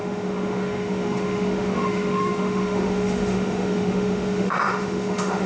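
A steady low electrical or appliance hum, with one brief sharp sound about four and a half seconds in.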